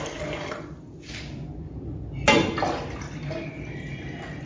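Water poured into a glass kettle, splashing into the water already in it. The pour eases off about a second in, then picks up again, louder, about two and a half seconds in.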